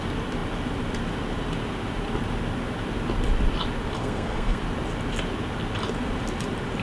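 A person chewing a mouthful of soft white-bread peanut butter sandwich, with quiet wet mouth sounds and small clicks. It gets a little louder about three seconds in.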